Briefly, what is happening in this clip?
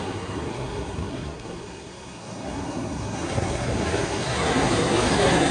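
Sea waves washing in and drawing back.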